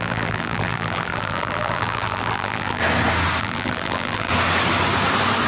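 Road traffic: a motor vehicle running close by, a steady low engine hum under a rush of tyre and road noise that swells a little about one and a half seconds in.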